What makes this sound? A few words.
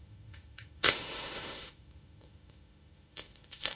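match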